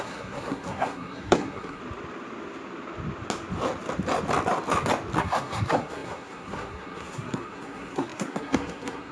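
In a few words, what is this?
cardboard box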